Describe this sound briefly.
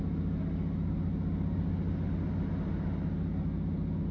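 Underfloor diesel engine of a Northern Class 150 Sprinter diesel multiple unit, heard inside the carriage as a steady, even low drone with no rise or fall in pitch.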